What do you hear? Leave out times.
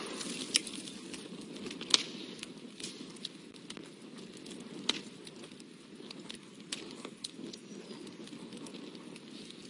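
Small scattered taps, clicks and rustles of hands and a paintbrush working at a painting desk.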